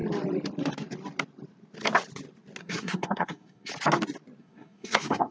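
Paper rustling in several short bursts as the pages of a book are leafed through.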